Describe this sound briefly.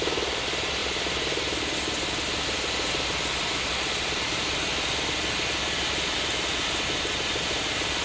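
Helicopter cabin noise heard from the front passenger seat.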